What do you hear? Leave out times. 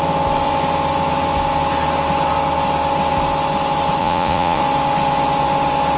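Machinery running steadily: a constant drone with a steady high hum over it.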